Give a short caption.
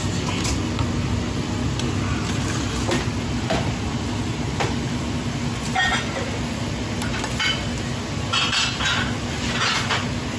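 Steady low mechanical hum of kitchen equipment, with scattered light clinks and taps as food and containers are handled on a stainless steel bench and pan.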